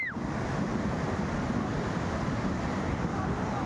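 Flash-flood mudflow torrent rushing past, a loud, steady churning noise of fast muddy water. A brief high-pitched voice cries out near the start.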